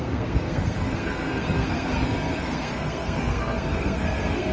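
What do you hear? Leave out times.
Electric commuter train moving along a station platform: a steady rumble of wheels on rail, with faint thin whining tones over it.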